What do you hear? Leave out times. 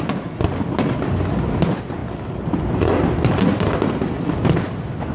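Aerial firework shells bursting: an irregular series of sharp bangs over a continuous low rumble from further bursts.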